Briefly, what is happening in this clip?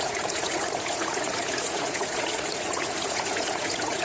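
Steady rain falling on a wet shingle roof, with water running over the shingles.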